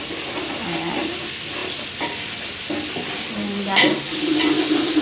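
Garlic, onion and vegetables sizzling in hot oil in a pan on a gas stove, a steady frying hiss, with one sharp clack of a utensil or pot about four seconds in.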